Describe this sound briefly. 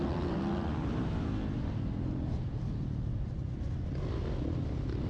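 450cc four-stroke motocross bike's engine heard from on board while racing, its pitch rising and falling as the rider works the throttle.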